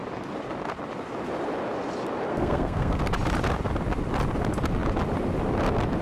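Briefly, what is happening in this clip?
Wind buffeting the microphone, as a loud, rough rumble.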